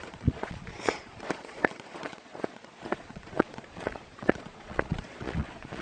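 Footsteps on bare rock slab, a steady walking pace of about two crisp steps a second.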